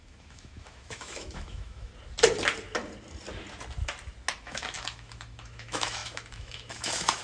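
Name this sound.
footsteps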